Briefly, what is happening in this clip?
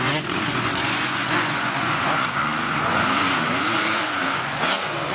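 Kawasaki KX250F single-cylinder four-stroke motocross engine ridden hard. Its pitch rises and falls over and over as the throttle is opened and closed through the track's turns and jumps.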